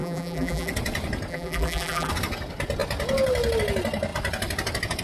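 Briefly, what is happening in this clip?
Outrigger boat's inboard engine running at speed with a rapid, even chugging beat.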